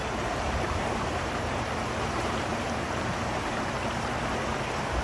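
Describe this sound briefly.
Water in a stone-lined stream flowing steadily.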